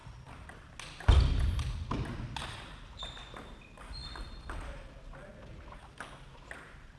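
Table tennis rally, the celluloid ball clicking sharply back and forth off bats and table, ending about a second in with one loud thud. Scattered ball taps and brief high squeaks follow.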